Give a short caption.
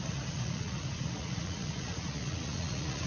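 Steady low background rumble.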